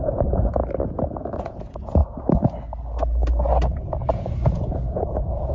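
Handling noise of a phone camera being taken out of its tripod holder: rubbing and scraping against the microphone, with a few sharp clicks, the loudest about two and a half seconds in.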